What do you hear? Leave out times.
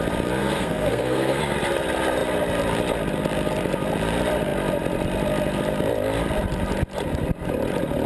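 Small 49 cc Suzuki mini motocross bike engine, heard up close, revving up and down over and over as the bike rides across rough ground.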